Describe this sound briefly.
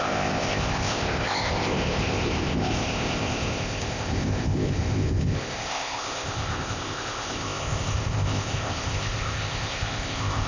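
Heavy-haul diesel semi tractor running with a steady low rumble as it pulls a multi-axle oversize-load trailer.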